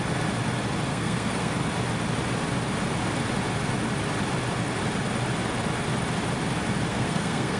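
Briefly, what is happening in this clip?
Steady drone of an aircraft in flight, heard from inside the cabin: engine and airflow noise holding at a constant loud level throughout.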